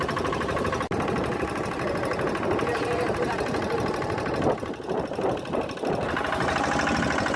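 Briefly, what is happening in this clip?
A small boat's diesel engine running steadily under way, with a fast, even knocking rattle and a steady hum.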